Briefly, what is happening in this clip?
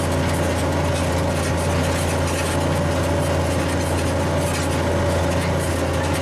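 New Holland TM 175 tractor's six-cylinder diesel engine running steadily under load while pulling a five-furrow plough through the soil, with a constant whine above the low engine note.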